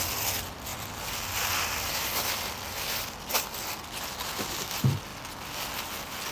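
Black plastic bag crinkling and rustling as a hand digs into and scoops fishing paste bait inside it. A short low thump comes about four and a half seconds in.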